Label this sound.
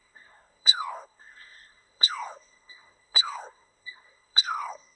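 squirrel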